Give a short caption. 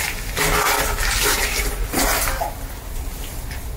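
Footsteps and clothing rustle on a muddy, stony tunnel floor: a few irregular, slow steps.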